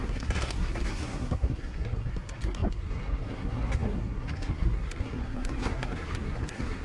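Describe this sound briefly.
Wind buffeting the microphone and mountain-bike tyres rumbling over a dirt trail, with many small clicks and rattles from the bike.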